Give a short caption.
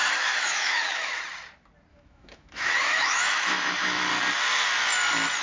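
Corded Makita rotary hammer drill boring into a plaster wall in four long bursts with short pauses between them. Its motor whine rises and falls through each burst.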